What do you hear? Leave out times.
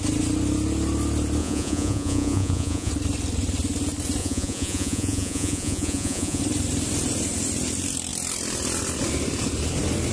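Quad bike (ATV) engines running steadily as the ATVs ride along a rough dirt trail.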